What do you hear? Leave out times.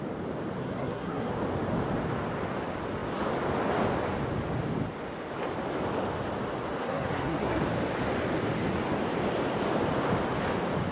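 Surf breaking and washing up a sandy beach, with wind buffeting the microphone.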